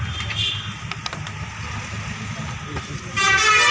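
Street traffic noise, then near the end a loud vehicle horn honks once for about half a second and is cut off abruptly.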